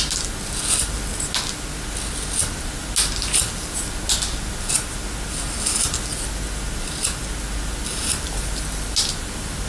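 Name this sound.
carving knife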